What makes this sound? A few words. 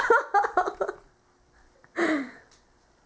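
human voice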